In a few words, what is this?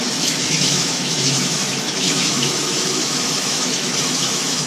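water tap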